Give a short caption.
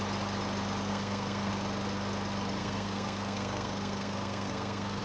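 A push mower's 139cc engine is flash-started with fuel primed into its newly fitted carburetor.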